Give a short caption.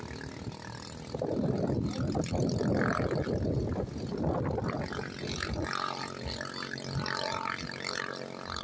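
Engines of two small racing boats, an 18 hp and a 15 hp, running flat out across open water in a test-run race, heard from the shore as a distant drone.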